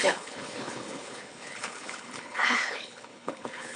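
Cardboard box flaps and plastic-wrapped clothing rustling briefly as a shipping box is opened up, about two and a half seconds in, with a few faint handling clicks after.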